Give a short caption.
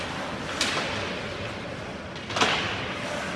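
Ice hockey play in an echoing rink: three sharp cracks of puck and sticks striking the boards and ice, each ringing on through the arena, over the hall's steady background noise.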